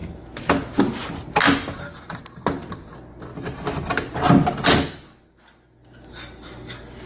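Irregular knocks and scraping from handling the opened-up wall section, stripped of its drywall: half a dozen sharp knocks in the first five seconds, the loudest about one and a half and five seconds in, then a fainter rustle near the end.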